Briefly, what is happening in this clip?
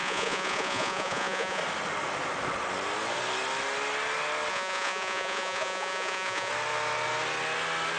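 Snowmobile engine running under the rider as it travels over snow.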